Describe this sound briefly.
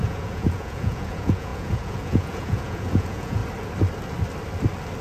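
Heavy rain heard from inside a car stopped in traffic.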